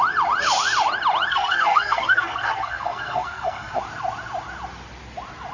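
An emergency vehicle's siren in a fast yelp, its pitch sweeping up and down about three times a second, loud at first and fading away over the last two seconds. A low rumble of street traffic runs underneath.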